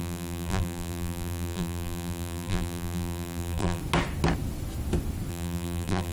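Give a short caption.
Hands rolling a coil of clay back and forth on a work table, with scattered sharp knocks as the hands press and strike the tabletop, heard over a steady low room rumble.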